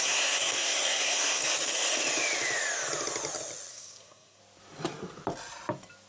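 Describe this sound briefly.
Electric hand mixer whipping egg whites to meringue in a glass bowl, a steady whirr.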